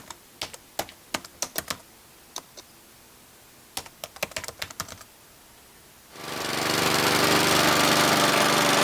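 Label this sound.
lawn mower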